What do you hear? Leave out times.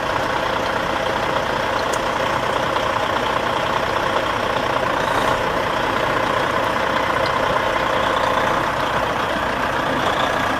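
Detroit Diesel Series 60 12.7-litre inline-six turbo diesel of a Freightliner Century semi tractor running as the truck is driven slowly.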